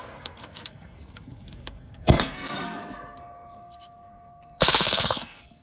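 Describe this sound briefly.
Suppressed .22 LR rifle with a 3D-printed suppressor firing. A run of uneven shots comes first.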